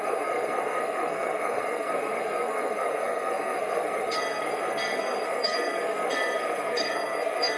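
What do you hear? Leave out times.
Proto-Sound 2.0 speaker in an MTH O-gauge CSX SD35 model locomotive playing a steady diesel engine drone.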